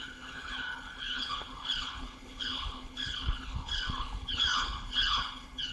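A bird calling over and over: a run of short, harsh calls, each sliding down in pitch, about two a second, over a low steady hum.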